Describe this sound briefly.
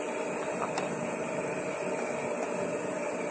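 Pratt & Whitney boring machine running steadily as its boring bar rebores an engine block cylinder: a constant motor hum under an even hiss.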